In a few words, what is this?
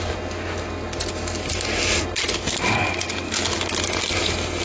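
plastic bag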